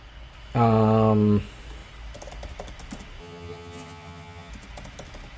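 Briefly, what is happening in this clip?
Computer keyboard typing: a quick run of faint key clicks.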